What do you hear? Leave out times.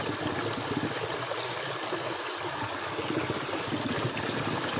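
Steady rush of stream water flowing and splashing.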